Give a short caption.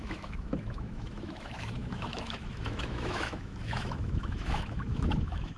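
Choppy lake water slapping and splashing against a kayak's hull, with wind buffeting the microphone.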